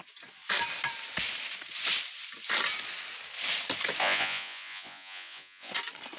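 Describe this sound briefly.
Freshly sharpened egrek, a sickle blade on a long pole, pulled again and again through the tough stalk of an oil palm frond. Each pull is a sharp cracking, splintering cut in the hard, dry fibre.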